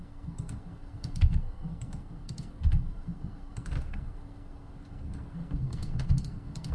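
Computer keyboard and mouse being used: irregular key presses and clicks, a few at a time with short pauses between them.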